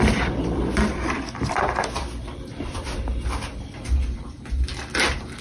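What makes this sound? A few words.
plastic packaging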